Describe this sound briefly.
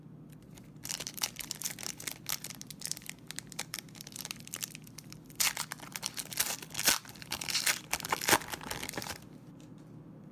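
Shiny foil wrapper of a trading card pack being torn open and crinkled by hand.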